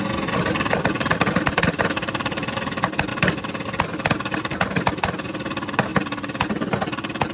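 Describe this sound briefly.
Lamborghini engine running with repeated exhaust backfire: irregular sharp pops and crackles over a steady engine hum.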